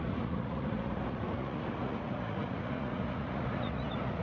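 Caterpillar wheel loader's diesel engine running steadily as the machine drives across gravel.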